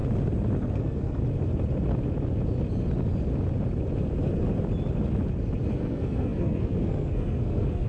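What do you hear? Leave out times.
A vehicle driving through town streets.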